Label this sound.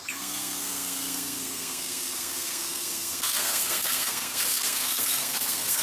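pressure washer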